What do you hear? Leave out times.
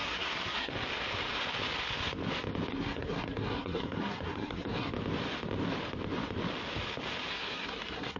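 Aerial fireworks going off in a continuous barrage.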